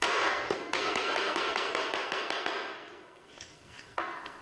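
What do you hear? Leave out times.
Wooden boards and hand tools knocked and handled on a hard floor: a few separate knocks.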